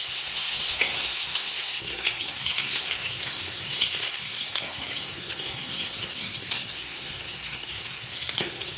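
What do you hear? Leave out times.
Fish pieces shallow-frying in oil in a cast-iron tawa.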